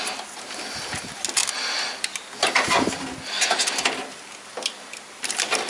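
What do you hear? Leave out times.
Scattered small clicks and plastic rattles of a RAM stick being handled, lined up and pressed into a motherboard's memory slot.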